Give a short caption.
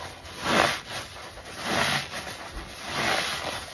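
Foam-soaked sponges squeezed by a gloved hand in a sink full of thick suds.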